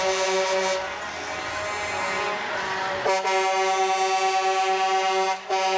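Semi truck's air horn blowing long, steady blasts: one ends about half a second in, and another starts with a quick bend in pitch about three seconds in and holds for about three seconds.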